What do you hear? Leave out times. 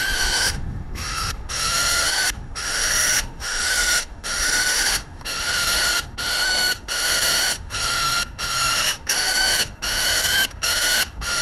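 Peregrine falcon giving harsh, drawn-out calls.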